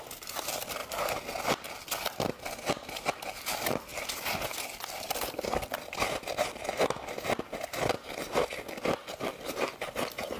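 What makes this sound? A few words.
ice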